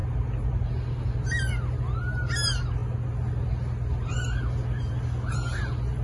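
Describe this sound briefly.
Newborn kitten mewing.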